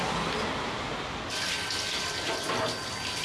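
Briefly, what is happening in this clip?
Water running from a hose in a commercial kitchen while clear plastic containers are rinsed, with several sharp knocks and clatters of the containers being handled.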